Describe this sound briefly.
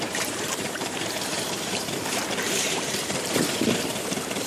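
Small inflatable boat under way: water lapping and splashing against its hull over the low, steady run of its motor, with a few dull slaps of water against the boat.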